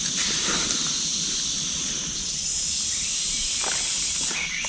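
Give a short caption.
Steady high-pitched insect drone, with scattered crackles and snaps of footsteps on dry leaves and twigs.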